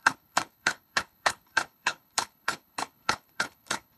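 A deck of tarot cards being shuffled overhand, each packet of cards slapping down onto the deck with a sharp click about three times a second in an even rhythm.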